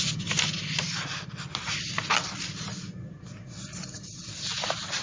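Paper rustling and crinkling as the pages of a printed question booklet are handled and turned, with several sharp crackles, the sharpest about half a second in.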